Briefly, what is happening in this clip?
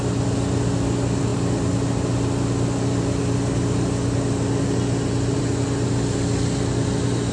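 An engine running steadily at an even pitch, with a constant drone.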